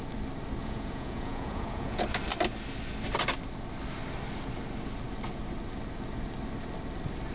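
Suzuki Carry kei truck's engine idling steadily, heard from inside the cab, with a few light clicks about two to three and a half seconds in.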